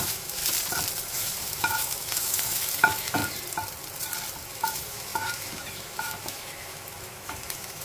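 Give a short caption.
Sliced onions sizzling in hot oil in a non-stick kadhai, stirred with a spatula, with short knocks and scrapes of the spatula against the pan.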